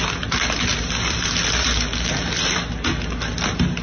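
A used microwave popcorn bag crinkling and crackling as hands open it out and smooth it flat on a table, with a few sharp clicks in the rustle.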